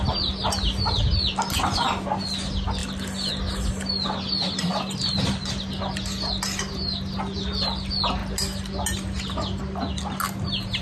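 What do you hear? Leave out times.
A metal spoon clinking and scraping against a glass bowl during eating, with a few sharp clinks standing out.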